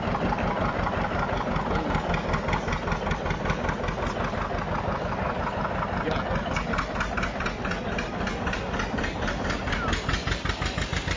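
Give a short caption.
John Deere farm tractor engine running with a rapid, even firing beat.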